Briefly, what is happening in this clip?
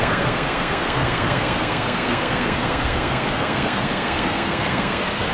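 Steady rushing of a rocky woodland stream, with a low rumble of wind on the microphone.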